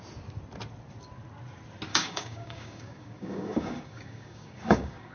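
Plastic fan heater being handled on a workbench: a few sharp clicks and knocks, a short scrape, and one louder knock about four and a half seconds in as the casing is set down.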